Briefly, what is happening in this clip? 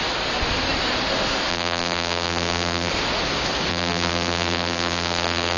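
Steady rushing noise of heavy rain and floodwater streaming through a waterlogged street.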